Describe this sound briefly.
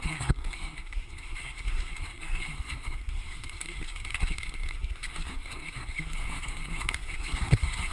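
Downhill mountain bike descending a rough, stony trail at speed: a constant rumble and rattle of tyres, suspension and frame over rocks, with many sharp knocks from bumps and wind buffeting the microphone.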